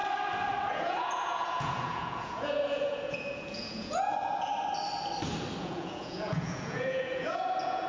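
Sneakers squeaking on the sports hall floor during a volleyball rally: a run of overlapping squeals at different pitches, each starting sharply, with players' voices calling out beneath.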